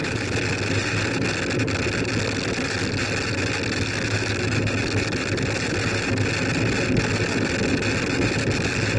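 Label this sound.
bicycle ride noise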